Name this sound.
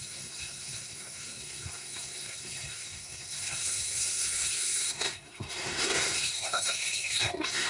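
potter's wheel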